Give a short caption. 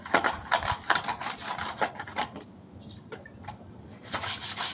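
Hand sanding with sandpaper: scattered rubbing strokes.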